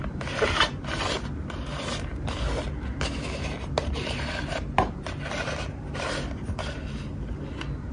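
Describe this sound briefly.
Small plastic figure on a round plastic base, turned and shifted on a tabletop by hand: repeated soft scrapes and rubs with small clicks.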